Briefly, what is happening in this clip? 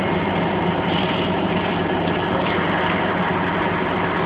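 Crane engine running steadily at an even pitch while it holds a rooftop air-conditioning unit on its cables.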